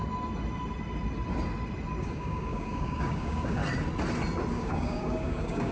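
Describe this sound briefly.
Subway train departing an elevated station: a steady rumble.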